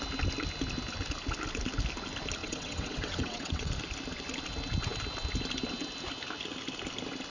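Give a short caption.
Steady, fairly quiet outdoor hiss.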